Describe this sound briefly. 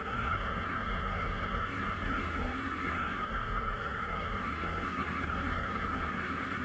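Yamaha JR120 paramotor engine and propeller running steadily at cruising throttle in flight, one unchanging drone.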